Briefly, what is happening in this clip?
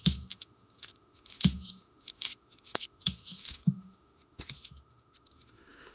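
Canadian nickels being handled and sorted by hand: irregular light clicks and scrapes of the coins against one another.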